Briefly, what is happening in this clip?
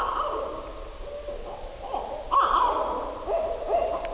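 Barred owl calling: a rhythmic series of hoots with overlapping wavering calls that runs on without a break.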